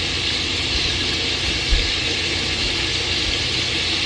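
Sliced sausage sizzling in a cast-iron skillet: a steady frying hiss, with one low thump about two seconds in.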